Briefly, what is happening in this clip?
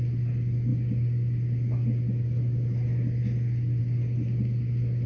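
A steady low hum that stays even throughout.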